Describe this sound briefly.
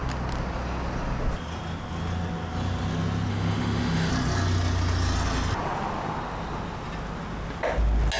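Steady low street and traffic hum.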